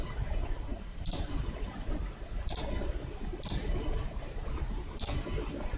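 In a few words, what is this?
computer mouse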